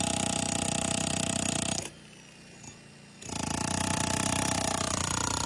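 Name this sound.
jackhammer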